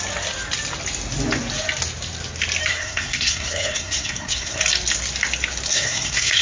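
Water spraying from a garden hose and splattering onto wet paving, with scattered sharp ticks.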